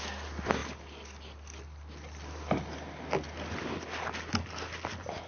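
PVC drain pipe being handled and pushed into an elbow fitting in loose dirt: several sharp knocks and scrapes of plastic pipe, with rustling near the end and a low steady hum under the first part.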